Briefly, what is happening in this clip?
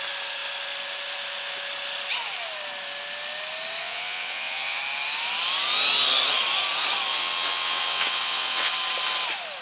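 Small toy quadcopter's electric motors whining as they are run up on the ground, the pitch rising and falling with the throttle.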